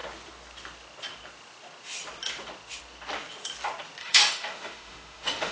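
Metal bars of a pickup bed extender being worked together by hand: a tight-fitting tube being pushed into its mating sleeve, with scattered clicks and clanks, the loudest about four seconds in.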